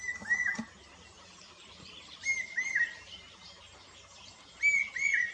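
Large hawk-cuckoo calling: phrases of two or three short, arched, shrill notes, repeated about every two and a half seconds.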